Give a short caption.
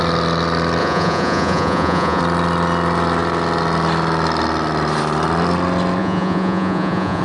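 Cargo crane's engine running steadily while it works a clamshell grab. Its pitch dips and recovers a few times, most sharply late on.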